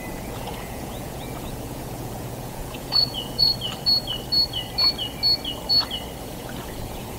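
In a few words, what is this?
songbird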